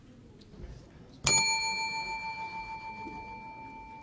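A desk bell struck once about one and a half seconds in, ringing out with a clear tone that fades slowly: a judge's bell signalling the reciter during the recitation.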